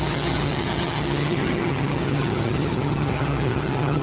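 Motorbike and auto-rickshaw engines running steadily as they wade through floodwater on a road, with water sloshing and splashing around the wheels and wind on the microphone.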